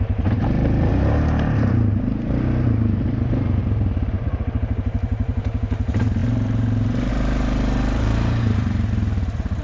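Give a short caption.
Four-wheeler (ATV) engine working along an iced-over trail, its revs rising and falling repeatedly and dropping in places to a slow low chug, with crunching and scraping from the ground under the tyres.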